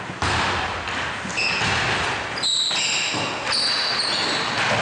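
Basketball bouncing on a gym floor during play, about once a second, with high squeaks of sneakers on the court in the middle seconds.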